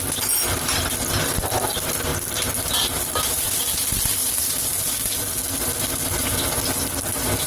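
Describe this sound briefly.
Ginger, garlic and shallots sizzling steadily in hot oil in a wok.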